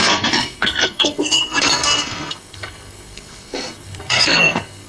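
Crockery and cutlery clinking on a table: cups, plates and spoons knocked together, in a clatter during the first two and a half seconds and another brief one about four and a half seconds in.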